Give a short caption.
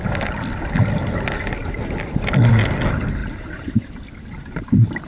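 Muffled underwater sound from a wrist-mounted GoPro Hero HD in its waterproof housing.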